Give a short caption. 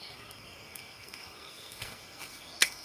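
Forest ambience: a steady, high, rapidly pulsing trill throughout, with birds calling in short rising and falling chirps. Sharp clicks and knocks of things being handled come at irregular intervals.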